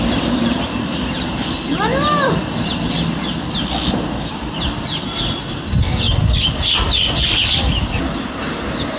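House sparrows chirping: many short, high chirps throughout. Two lower, arching calls sound near the start and about two seconds in. About five and a half seconds in, a loud burst of rustling clatter lasts nearly two seconds.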